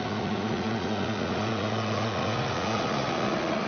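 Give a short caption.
Krone Big X 650 forage harvester running under load, chopping maize, together with a Fendt tractor hauling the silage trailer alongside. It is a steady drone of engines and machinery that grows gradually louder as the tractor and trailer come close and pass.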